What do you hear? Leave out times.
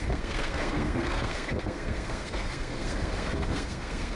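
Wind buffeting the microphone of a Cannondale Topstone gravel bike rider at riding speed. Under it are steady tyre rumble on a dirt trail and frequent short knocks and rattles from the bike over bumps.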